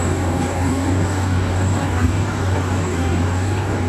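Radio-controlled Hitachi excavator and dump truck models running, giving a steady low engine-like hum with a thin high whine over it as the excavator loads sand into the truck.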